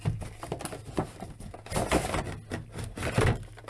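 Cardboard action-figure box and its clear plastic tray being handled: the end flap opened and the tray slid out, giving irregular scraping, rubbing and crinkling clicks, louder about two seconds in and again about three and a half seconds in.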